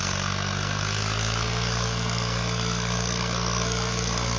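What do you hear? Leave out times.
Diesel tractor engine running steadily under load.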